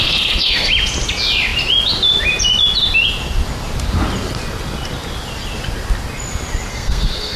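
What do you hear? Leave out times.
Outdoor ambience.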